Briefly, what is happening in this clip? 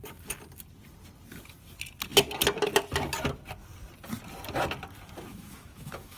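Hand hose cutter being squeezed again and again as it chops through a rubber power steering hose.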